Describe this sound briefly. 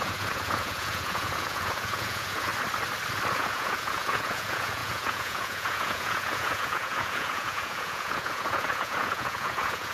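Steady rushing wind and road noise from a moving motorcycle at riding speed, picked up by a camera mounted on the bike.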